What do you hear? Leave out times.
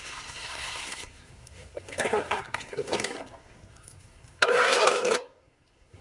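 Water being poured and sloshing in a cooking vessel as elephant foot yams are set to boil, in several spells.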